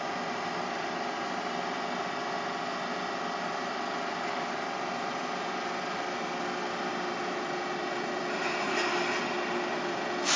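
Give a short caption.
Seibu 8500 series rubber-tyred guideway train pulling away from a station platform, with a steady running hum and several faint steady tones.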